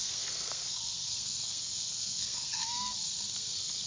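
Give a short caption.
A steady high-pitched insect drone from the forest.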